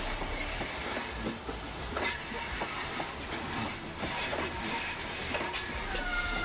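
GWR High Speed Train (InterCity 125) coaches rolling past close by, wheels rumbling and clicking over the rail joints. A steady squeal sets in about six seconds in.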